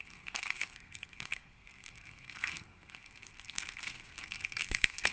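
Thin clear plastic sleeve crinkling and crackling as it is handled and pulled open around a stack of old banknotes, with a denser, louder run of crackles near the end.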